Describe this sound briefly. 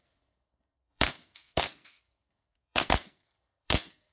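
B&T APC9 9mm short-barrelled rifle firing a stage: sharp shots in quick pairs and short strings.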